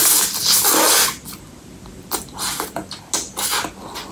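Spicy noodles slurped in two noisy draws over the first second and a half, then quieter chewing with small clicks.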